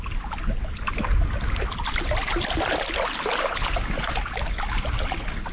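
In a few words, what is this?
wind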